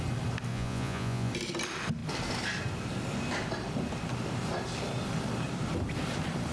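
Indistinct low talk from several people over a steady hiss of room and sound-system noise.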